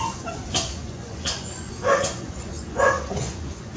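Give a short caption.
Dogs barking, a string of short sharp barks with a few longer pitched cries among them.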